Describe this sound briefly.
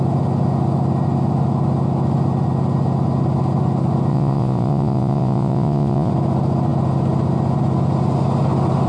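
Underfloor MAN D2876 diesel engine of a Class 769 bi-mode train running steadily with a low, even drone, heard from inside the passenger saloon above it.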